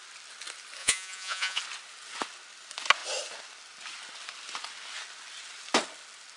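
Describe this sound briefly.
Hurricane oil lantern being handled and burning.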